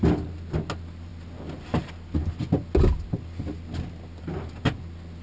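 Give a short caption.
Firewood rounds being unloaded and stacked, knocking against each other and against the wooden floor of the shed.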